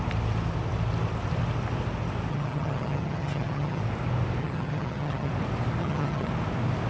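Wind buffeting the microphone on the deck of an anchored sailboat, with a steady low hum from a motor underneath.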